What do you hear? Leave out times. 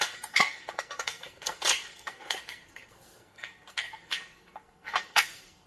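Steel yoke-rack parts and hardware (washers, nuts, bolts, steel tubes) being handled: an irregular string of sharp metallic clinks and clanks, some ringing briefly.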